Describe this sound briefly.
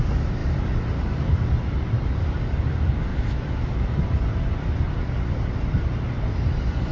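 Heavy rainstorm: a steady hiss of rain over a low, uneven rumble.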